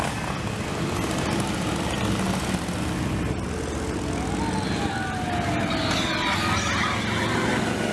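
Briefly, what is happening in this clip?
A steady stream of Harley-Davidson V-twin motorcycles riding past at low parade speed, their engines making a continuous deep rumble.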